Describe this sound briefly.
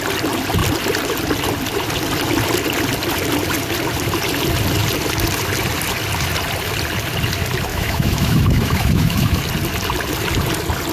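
Kayak paddle strokes dripping and splashing, with water trickling along the hull as the kayak glides through calm river water.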